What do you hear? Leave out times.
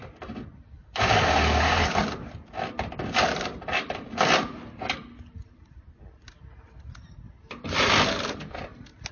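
Power drill boring out a bolt hole in the tank wall to make it just big enough for the bolt, running in four bursts.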